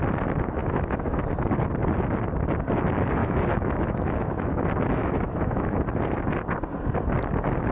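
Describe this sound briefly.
Wind rushing over the microphone and road noise from a moving motorcycle.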